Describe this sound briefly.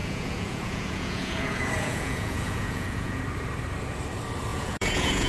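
A motor vehicle engine running as it passes.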